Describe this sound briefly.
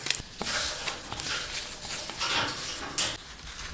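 Crinkling and rustling of thin clear plastic berry punnets and a paper towel being handled, folded and pressed into an emptied punnet, in a run of irregular crackles and taps.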